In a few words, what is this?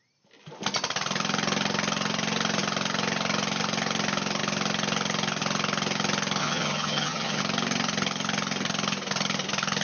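lawn mower engine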